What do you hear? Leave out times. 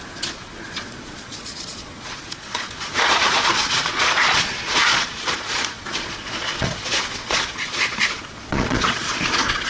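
Rubbing and scrubbing on a small plastic battery cover as its corroded contacts are cleaned, with a few light knocks as the plastic parts are handled and set down on the bench.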